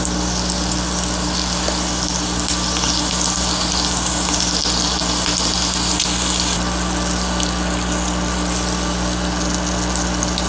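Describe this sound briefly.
Oil frying a tiny shrimp in a miniature clay pot: a soft sizzle and fine crackle over a steady low hum.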